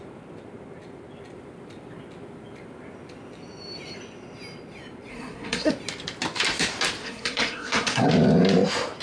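Dog making a short yelp and then a brief rough growl near the end, amid a quick run of sharp clicks.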